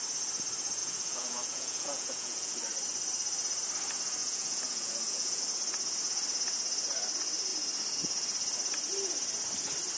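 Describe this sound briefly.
A dense chorus of insects singing outdoors: a steady, high-pitched shrill that doesn't let up. Faint distant voices come and go underneath.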